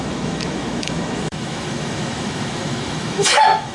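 A person's single short, sharp sneeze-like burst about three and a half seconds in, over steady room hiss, with a couple of faint clicks earlier.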